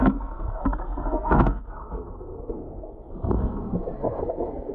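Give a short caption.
Water sloshing and gurgling around swimming elephants, heard muffled as if through an underwater camera.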